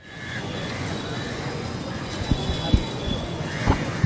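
Outdoor street noise from road traffic: a steady rumble and hiss that fades in at the start, with a few faint knocks.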